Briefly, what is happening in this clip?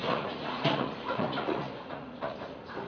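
Water running and splashing unevenly as someone washes at a bathroom washbasin.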